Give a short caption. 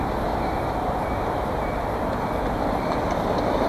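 WLtoys 124019 4WD RC buggy running on loose gravel.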